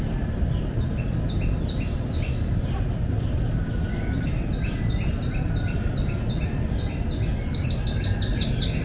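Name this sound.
bird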